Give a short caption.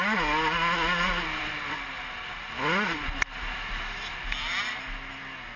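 Suzuki RM125 two-stroke motocross bike engine running hard and revving up through the gears, its pitch rising several times.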